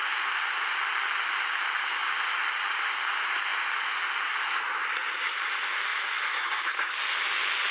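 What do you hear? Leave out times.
Sony ICF-SW10 shortwave receiver's speaker giving a steady hiss of static, tuned off any station while the dial is turned across the shortwave bands.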